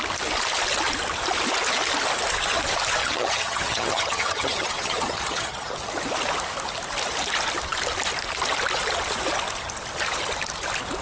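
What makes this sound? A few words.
water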